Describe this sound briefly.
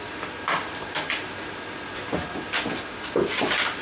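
Handling knocks around a UV exposure box.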